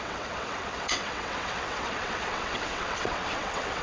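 Pouring rain, heard as a steady, even hiss, with one sharp click about a second in.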